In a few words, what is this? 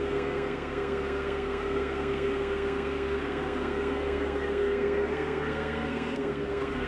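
motor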